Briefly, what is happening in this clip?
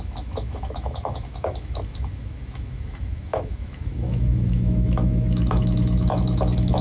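Robotic fish toys swimming in a plastic tub of water, giving off a run of small ticks as their tails beat.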